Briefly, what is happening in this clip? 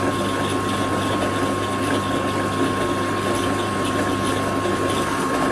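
Drill press running at slow speed, drilling a small hole in a metal part: a steady motor hum with a thin constant whine.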